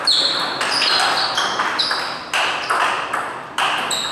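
Table tennis rally: the ball clicks off the rubber bats and the table about twice a second, each hit ringing briefly with a high ping. The rally ends a little past three and a half seconds in.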